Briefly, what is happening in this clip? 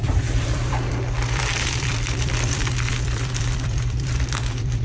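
Crumbled, dyed gym chalk being dug into and squeezed by hand: a dense, continuous crunching and crackling of small chalk pieces grinding and breaking against each other.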